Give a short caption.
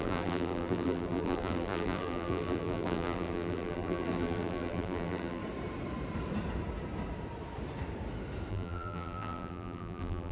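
New York City Subway train running on the express track through the station, its wheels clicking over rail joints with a steady rumble.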